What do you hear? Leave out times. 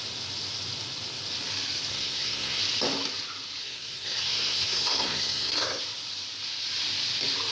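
Raw chicken mince frying in oil in an aluminium karahi, sizzling steadily, while a metal spoon stirs and scrapes it with irregular sharp clacks against the pan.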